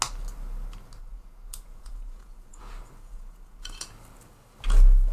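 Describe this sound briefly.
Small 3D-printed ABS plastic parts handled and pressed together by hand, with a few sharp scattered clicks.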